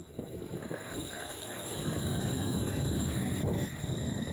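Wind rushing over the microphone, growing louder over the first two seconds and then holding steady.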